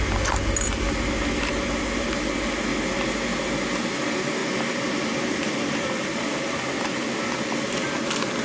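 A metal rhinestone shoe buckle clinking and rattling as a leather shoe latchet is worked through it by hand. A few sharp clicks come about half a second in, again a second later and near the end, over a steady low background hum.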